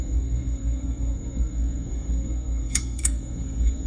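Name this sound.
room noise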